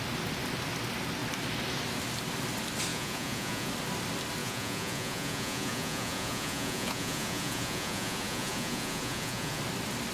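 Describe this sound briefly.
Heavy rain pouring onto a paved street and parked cars: a dense, even hiss of splashing drops.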